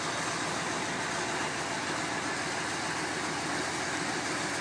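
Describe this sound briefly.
Boat engine running steadily, heard from on board while the boat moves through calm harbour water.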